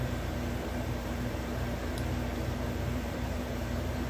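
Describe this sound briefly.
Dremel rotary tool running steadily as it cuts into a piece of wood, burning the wood slightly at the cut.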